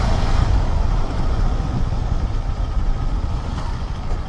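KTM 390 Adventure X's single-cylinder engine running steadily as the motorcycle is ridden, with a heavy low rumble of engine and road noise.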